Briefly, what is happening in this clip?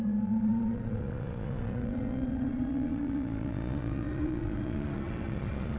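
Lotus Exige S V6's supercharged 3.5-litre V6 heard from inside the cabin at full race pace. The revs climb through the gears.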